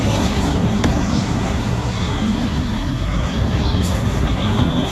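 Steady low outdoor rumble with a faint steady hum, and a few faint clicks and scuffs, a cluster of them about four seconds in.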